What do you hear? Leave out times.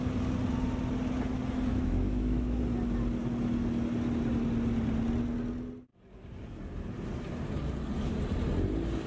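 Classic car engines running as cars drive by in a convoy.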